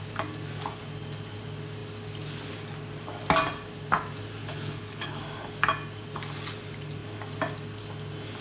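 Gloved hands mixing lamb chops in an oily lemon-and-spice marinade in a bowl: soft wet squelching and rubbing every second or two, with a few short sharp clicks against the bowl. A steady low hum runs underneath.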